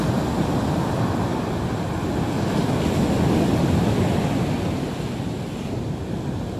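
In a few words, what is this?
ocean waves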